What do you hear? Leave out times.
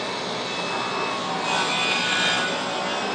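Shopsmith table saw ripping a board lengthwise: the motor and blade run steadily while the cut through the wood grows louder and softer as the board is fed through.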